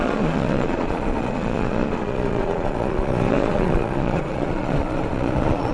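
Yamaha Viking snowmobile engine running under way, its pitch drifting slowly up and down, over a steady rushing noise.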